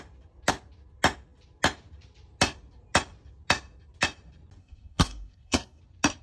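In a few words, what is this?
forging hammer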